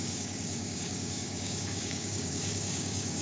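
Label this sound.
background hiss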